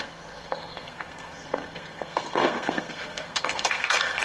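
Tennis ball struck by rackets during a rally on clay, a few sharp hits spread over the first two and a half seconds. Then scattered clapping from a small crowd starts about three and a half seconds in, as the point ends.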